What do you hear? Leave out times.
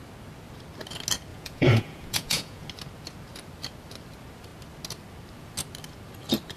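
Small metal parts of an American 1105 padlock clicking and tapping together as they are handled by hand. After a quiet start comes a string of sharp, light clicks.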